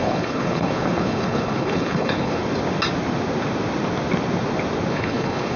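Someone eating from a plate with a metal spoon: a few light clicks of the spoon against the plate, the sharpest about two and a half seconds in, over a steady background hiss.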